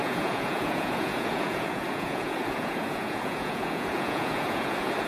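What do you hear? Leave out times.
Rushing mountain creek: a steady, unbroken roar of fast-flowing water over rocks.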